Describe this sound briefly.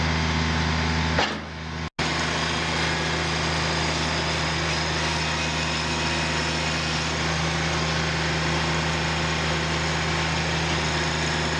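Kubota BX2200D compact tractor's three-cylinder diesel (Kubota D905) running at a steady speed.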